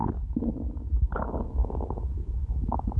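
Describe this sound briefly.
Empty human stomach growling and gurgling in a string of short, irregular gurgles, the sign of hunger after a whole day without food.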